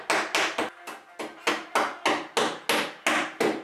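Hammer blows, about three or four a second in a steady rhythm, each ringing briefly. The hammer is working along the parting edge of a cured composite mold to knock it loose and open it.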